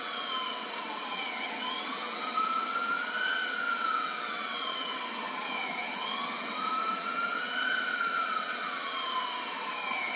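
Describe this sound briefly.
FDNY ambulance siren sounding in wail mode.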